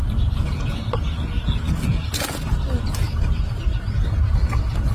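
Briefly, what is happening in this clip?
Wind buffeting the microphone, a steady low rumble, with a few sharp clicks from the wire-mesh fish trap and its catch being handled.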